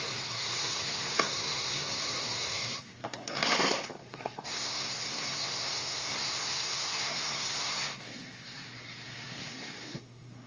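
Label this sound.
toy motor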